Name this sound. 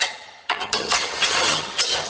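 impact wrench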